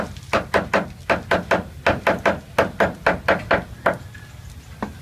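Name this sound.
knife chopping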